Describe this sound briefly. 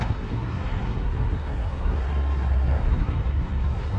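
Wind rumbling on an action camera's microphone and bicycle tyres rolling on paved path while riding.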